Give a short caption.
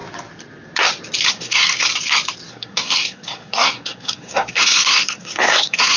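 Costume jewelry being handled: irregular light clicks and metallic clinking mixed with crinkly rustling, in short bursts.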